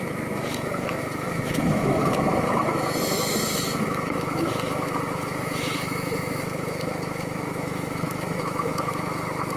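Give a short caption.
Underwater sound picked up through a dive camera's housing: a steady muffled hum with a scuba diver's regulator breathing.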